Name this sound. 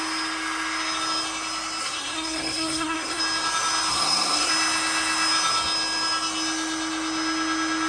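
cut-off tool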